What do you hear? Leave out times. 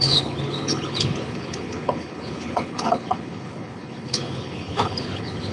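Small birds chirping in the background, with a faint steady low hum, while scattered sharp clicks and rustles come from gear being handled.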